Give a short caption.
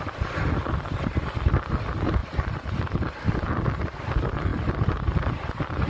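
Rushing wind buffeting the microphone of a bicycle moving at speed, a loud, steady rumble.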